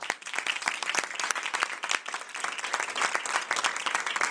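Audience applauding: many hands clapping steadily at the end of a speech.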